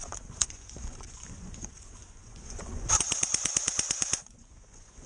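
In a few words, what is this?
airsoft gun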